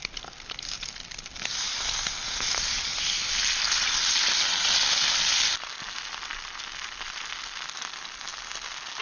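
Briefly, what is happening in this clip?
Bacon and eggs sizzling in a frying pan over an open wood fire, with fine crackles and pops throughout.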